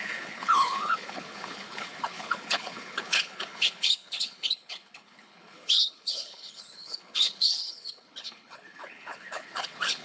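Infant macaque crying: repeated short, high-pitched squeaks and squeals, the loudest about five and a half and seven and a half seconds in, as a hungry baby begging to nurse.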